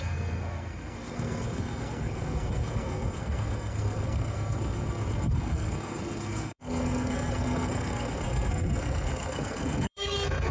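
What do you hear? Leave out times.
Diesel engines of JCB 3DX backhoe loaders running, a steady low drone.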